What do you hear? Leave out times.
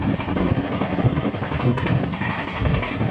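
Janshatabdi Express passenger train running on the track: a loud, steady rumble of wheels on the rails, with a dense run of small clicks.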